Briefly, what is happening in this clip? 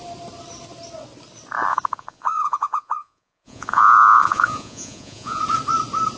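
Zebra doves (perkutut) cooing.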